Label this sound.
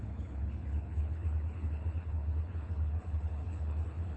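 locomotive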